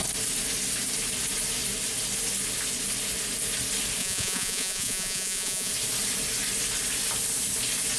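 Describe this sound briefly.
Cubes of squash frying in a nonstick frying pan, a steady sizzle, stirred with a plastic slotted spatula.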